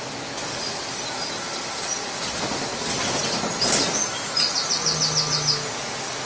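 Inside a moving city bus: steady ride noise, with a hiss that swells to a peak about three and a half seconds in, followed by a quick run of high chirps.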